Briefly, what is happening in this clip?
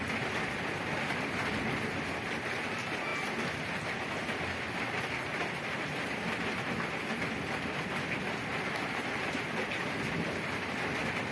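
Heavy rain falling on flooded pavement and puddles: a dense, steady hiss of drops splashing on water.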